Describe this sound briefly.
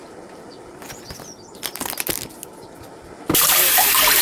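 A few light clicks and knocks.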